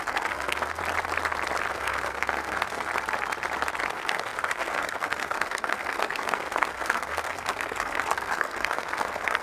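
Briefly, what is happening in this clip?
Large crowd applauding steadily, a dense unbroken clapping that holds at the same level throughout.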